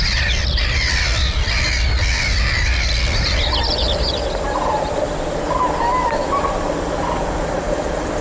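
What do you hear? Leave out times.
Wild birds calling and singing.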